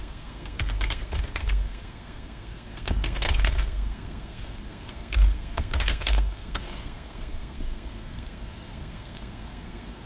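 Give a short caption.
Computer keyboard typing in several short bursts of keystrokes, with pauses in between.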